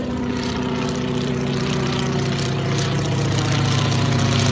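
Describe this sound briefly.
Propeller-driven biplane flying overhead, its piston engine droning steadily.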